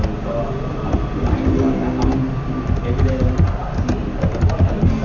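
Computer keyboard typing: quick keystroke clicks in several short runs separated by brief pauses.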